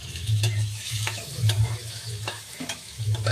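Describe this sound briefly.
A steel ladle scraping and clicking against a frying pan as chopped capsicum and tomato are stirred into onions frying in oil, with a light sizzle and repeated dull low knocks.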